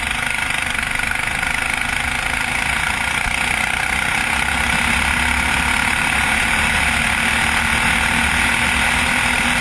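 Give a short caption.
Racing kart engine running hard at speed, heard from a camera mounted on the kart.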